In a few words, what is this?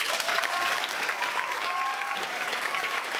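audience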